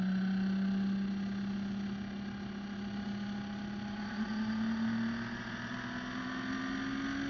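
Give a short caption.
Radical SR3 race car engine under hard acceleration.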